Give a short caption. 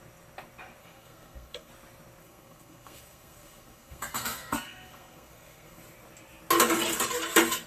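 Metal spatula clinking and scraping against an enamel pot with hot oil in it.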